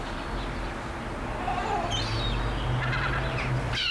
Soundscapes > Nature
Street. Morning. Birds. Cars. Ambient
Ambient, Birds, Cars, Morning, Street